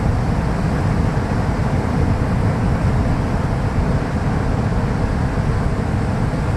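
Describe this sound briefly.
Steady rushing of surf on a sandy beach, with wind rumbling on the microphone.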